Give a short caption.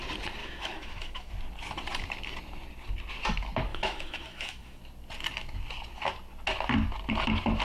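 Small plastic dropper bottles from a Vallejo paint set and their cardboard box and paper leaflet being handled on a table: irregular clicks and knocks as bottles are set down, with crinkling and rustling of the packaging.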